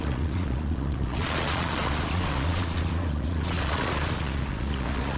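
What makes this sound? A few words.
waves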